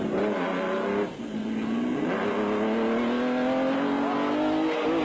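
Off-road race truck's engine at full throttle as it accelerates past, its pitch dropping briefly about half a second in and then rising steadily for several seconds.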